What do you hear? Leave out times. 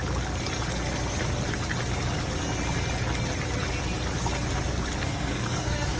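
Chicken curry simmering in a frying pan, bubbling steadily.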